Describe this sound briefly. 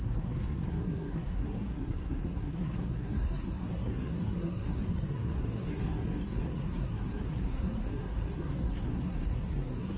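Steady low rumble of the engines and airframe heard inside the cabin of an Airbus A320-214 with CFM56-5B engines, with a few faint steady tones over it. The level holds even, with no spool-up, as the aircraft moves on the ground shortly before takeoff.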